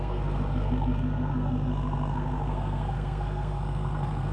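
Supercharged 6.2-litre HEMI V8 of a 2018 Dodge Charger SRT Hellcat idling steadily, with an even low throb from the exhaust.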